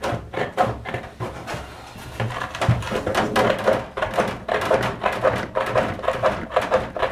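Hand tin snips cutting sheet metal: a steady run of sharp snipping clicks, about three a second, with a short lull about one and a half seconds in.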